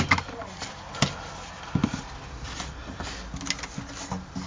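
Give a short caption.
Scattered clicks and knocks from hands handling a hairdryer and a corrugated plastic vacuum cleaner hose.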